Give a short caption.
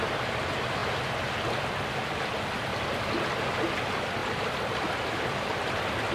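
Shallow water lapping over a shore of pebbles and small stones: a steady wash of fine splashing and trickling.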